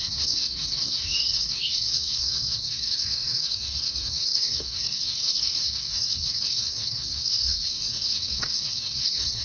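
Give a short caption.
A steady, unbroken chorus of insects shrilling high, with birds chirping over it.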